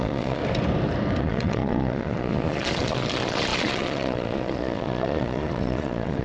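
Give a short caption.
Wind on the microphone and water lapping around a bass boat.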